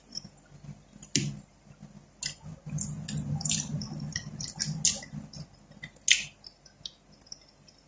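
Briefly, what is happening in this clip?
Wet, sticky eating sounds of lugaw (rice porridge) being squished in the fingers and chewed, an irregular stream of short wet clicks and squelches.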